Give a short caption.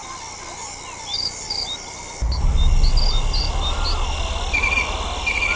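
Outdoor wildlife recording: many short chirping calls and arching cries, with a couple of short even trills, over a steady hiss. A low rumble comes and goes in patches.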